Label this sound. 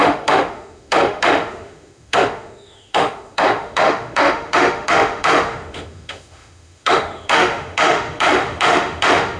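hammer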